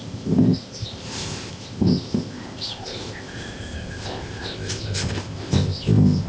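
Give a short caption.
Small birds chirping steadily, with a couple of short whistled glides, over occasional dull thumps from someone moving about and handling bedding.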